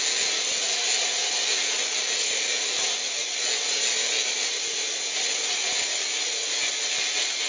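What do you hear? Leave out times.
Tesla coil discharging continuously, its sparks making a steady, loud, hissing buzz.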